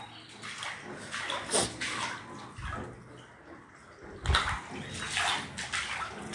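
Floodwater sloshing and splashing in irregular strokes, as someone wades through it.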